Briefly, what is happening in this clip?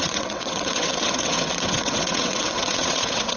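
Black Cat Hot Sauce ground fountain firework spraying sparks with a steady hiss and many small crackles.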